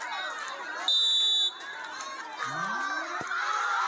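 Crowd of spectators chattering. About a second in, a referee's whistle gives one short, steady blast to signal the penalty kick. Near the end comes a single thud as the ball is kicked.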